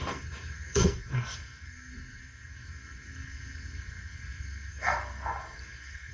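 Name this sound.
hand tool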